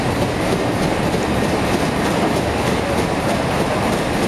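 Steady mechanical running noise from a sugar-mill filter press and the belt conveyor beneath it during sludge-cake discharge, with faint repeated ticks over the running.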